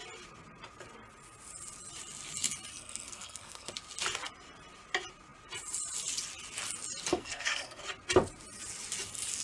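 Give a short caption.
A metal putty knife scraping and prying thin, sticky veneer off a wooden snare drum shell.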